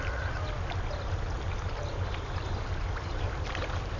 Manha ao pe do rio em Nagozelo do Douro. Mapa Sonoro do Rio Douro. Morning soundscape in Nagozelo do Douro, Portugal. Douro River Sound Map.
17 August, 09:00